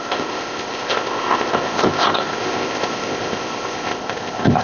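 Axe blade being pressed down through a bread sandwich on a wooden board. There are faint soft crunches about one and a half seconds in and a couple of short knocks near the end.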